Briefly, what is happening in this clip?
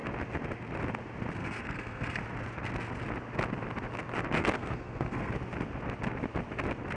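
Motorcycle riding at a steady speed: a low engine hum under heavy wind rush on the microphone.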